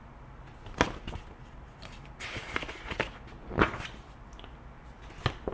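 Paper book pages being handled and turned: faint rustling around the middle, with a few short sharp clicks from the pages and cover.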